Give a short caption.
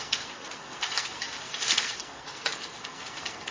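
A ladle spooning thick curry onto noodles in a porcelain bowl: soft wet plops and light clinks over a steady hiss.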